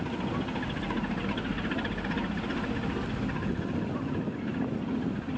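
Canal passenger boat's engine running steadily under way, with its propeller wash churning the water at the stern.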